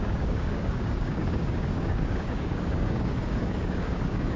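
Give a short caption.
Wind buffeting the microphone: a loud, steady rumbling noise with no letup.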